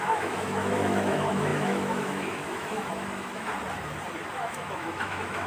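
A road vehicle's engine running steadily close by for a few seconds, fading out past the middle, under people talking.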